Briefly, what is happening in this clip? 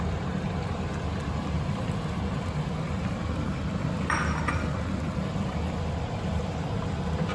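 Home kitchen cooking noises.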